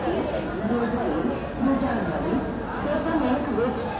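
Several people talking at once: a steady chatter of overlapping voices with no one clear speaker.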